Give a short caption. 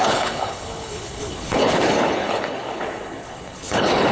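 Super Star 'Double Action' mini sky shot firework going off.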